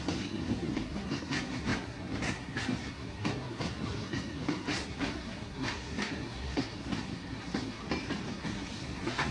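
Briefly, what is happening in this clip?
Freight train's cars rolling past, steel wheels clacking over rail joints in a steady run of repeated clicks over the rolling rumble.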